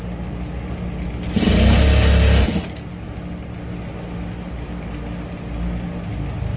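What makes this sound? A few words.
sewing machine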